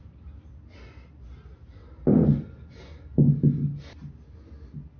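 A 100-pound kettlebell set down on a concrete floor: one heavy thud about two seconds in, then a few smaller knocks about a second later as it rocks and settles.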